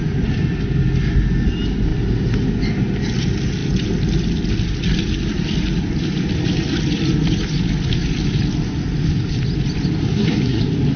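Steady wind noise on the microphone outdoors: a low rumble with a fainter hiss above it.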